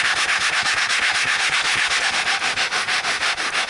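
Soft-bristled leather brush scrubbing cleaner into a tan leather car seat in rapid, even back-and-forth strokes, several a second, working a stain out of the leather.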